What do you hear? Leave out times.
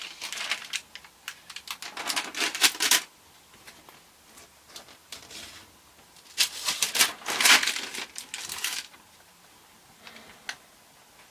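Pages of a stamp album being turned by hand: stiff album leaves and their thin translucent interleaving sheets rustling and clicking.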